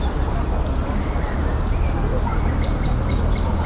the beach was crowded this day. plenty of people talking, playing games, kids running about, dogs barking. the intense voice of the crowd was to be heard on the other bank of the lake as well. highly reverberated, muted yet a interesting sound texture. conversations of strollers and hyped birds in the park behind me.